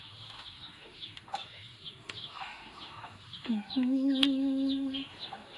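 Many small birds chirping busily, a rapid run of high, short falling chirps. About three and a half seconds in, a louder, lower call scoops up in pitch and holds steady for over a second.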